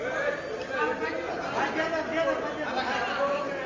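Chatter of a crowd: several people talking at once, their voices overlapping so that no single speaker stands out.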